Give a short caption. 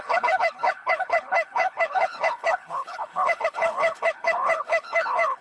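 Geese calling.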